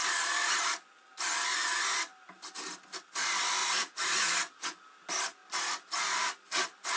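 Cordless drill driving a hole saw into a door, run in stop-start bursts: about a second each at first, then a quick run of short pulses in the second half. The pulsing is the cut nearing the far face, feathered so the drilling stops as soon as the pilot bit pokes through.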